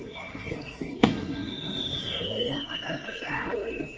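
A single sharp firecracker bang about a second in, followed by a long, slowly falling whistle-like tone, over a crowd's chatter and shouts.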